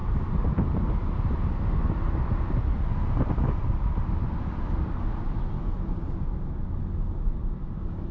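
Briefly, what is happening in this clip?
Inside the cabin of an Audi A3 30 TFSI on the move: steady engine and road noise.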